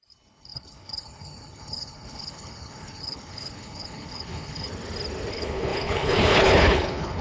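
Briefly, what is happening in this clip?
A 1966 Schwinn Deluxe Stingray bicycle passing at over 40 mph.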